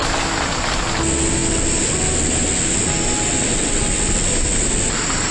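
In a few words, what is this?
insects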